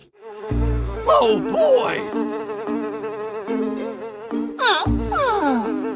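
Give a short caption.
Buzzing of flies, a steady wavering drone.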